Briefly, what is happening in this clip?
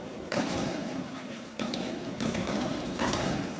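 Aikido breakfalls: the thrown partner hitting the tatami mat, heard as a series of about six sudden thuds and slaps that ring on in a large hall.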